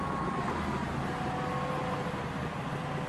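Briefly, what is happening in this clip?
Heavy diesel engines of a bulldozer and dump truck working, the engine note rising and falling with load.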